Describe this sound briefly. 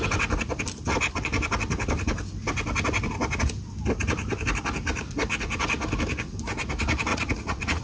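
A gold-coloured coin scratching the coating off a paper scratch-off lottery ticket in rapid back-and-forth strokes, broken by a few short pauses as it moves from spot to spot.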